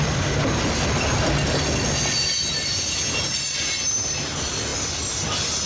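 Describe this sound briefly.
A loaded coal train's cars rolling past, steel wheels on rail with high, wavering wheel squeal throughout over a steady low rumble.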